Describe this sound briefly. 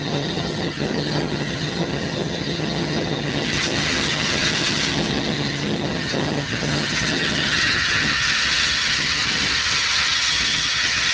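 Steam locomotive 60163 Tornado, an LNER Peppercorn A1 Pacific, standing in steam with a loud steady hiss of escaping steam over a low rumble.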